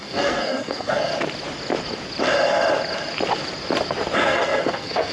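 Footsteps of a person walking on a road, irregular crunching steps, over a steady high trill of crickets.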